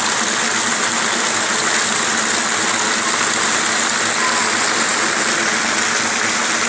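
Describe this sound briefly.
Heavy rain falling steadily, an even hiss without breaks.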